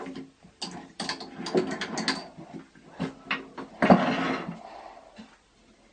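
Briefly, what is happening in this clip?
Irregular clicks, knocks and short scraping rattles from the stopped wood lathe as a bowl is taken off from between centres.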